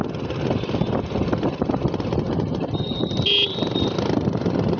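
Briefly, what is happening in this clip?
Motorcycle running at road speed, its engine under a steady rush of wind and road noise.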